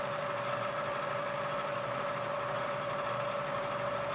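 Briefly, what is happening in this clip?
Bridgeport milling machine running.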